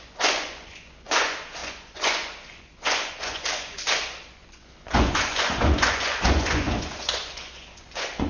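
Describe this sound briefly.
A choir performing a body-percussion piece.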